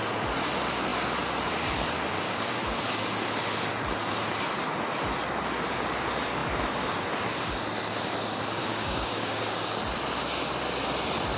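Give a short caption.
Oxy-fuel cutting torch flame burning steadily on a large steel pipe, a continuous even hiss as it burns the pipe's coating off ahead of the cut.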